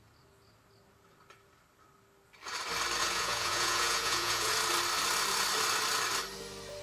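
Handheld electric drill boring a hole through a metal pillar: a loud, steady drilling noise starts about two and a half seconds in and cuts off after about four seconds.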